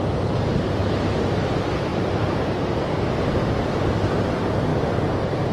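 Steady rushing noise of ocean surf mixed with wind, even throughout with no distinct wave breaks.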